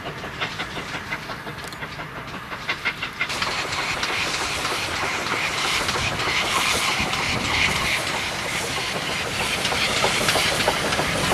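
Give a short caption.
A train of coaches passing with its wheels clicking over the rail joints.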